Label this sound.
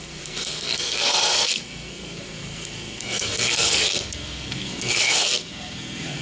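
power drill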